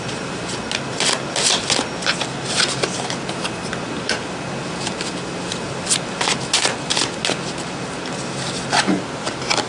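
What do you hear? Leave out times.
Paper tarot cards being handled and laid down on a wooden tabletop, making a quiet run of irregular sharp clicks and snaps.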